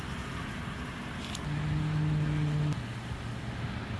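Small bait-well aerator air pump humming steadily as it bubbles air into a cooler of live bait. For about a second in the middle the hum gets louder and higher, then settles back.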